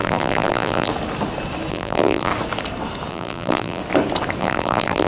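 Pot of split-pea dal with vegetables bubbling at a simmer while it is stirred with a wooden spatula, with scattered sharp clicks, the loudest about two seconds in.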